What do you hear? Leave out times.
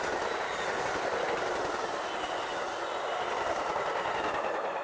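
Amtrak passenger train's diesel locomotive horn sounding the grade-crossing signal.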